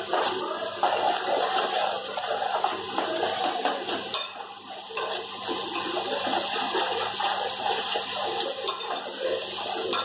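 Sliced onions, green chillies, curry leaves and ginger sizzling in hot oil in an aluminium pan while a ladle stirs them: a steady crackling hiss of the aromatics being sautéed.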